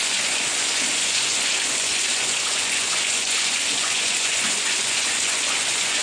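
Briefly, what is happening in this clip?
Rain falling steadily onto a paved courtyard and wall: an even hiss with scattered drop ticks.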